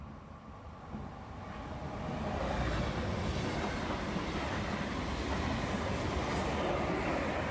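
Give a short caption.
Electric-hauled passenger train of Intercity coaches running through a station at speed.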